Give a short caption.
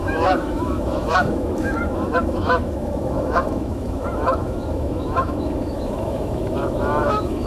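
Birds calling.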